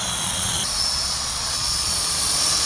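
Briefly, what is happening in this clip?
Quadcopter propellers and motors whining steadily in flight, with wind rumbling on the microphone.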